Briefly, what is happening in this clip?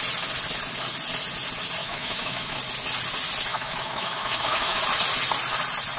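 Battered chicken breast pieces deep-frying in hot oil: a steady sizzling hiss.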